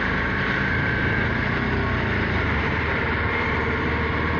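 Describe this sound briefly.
A large engine running steadily with a low drone and faint held whines.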